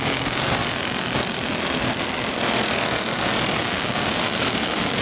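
Engines of a pack of racing go-karts running together at speed, a steady buzzing drone, a little louder in the first second.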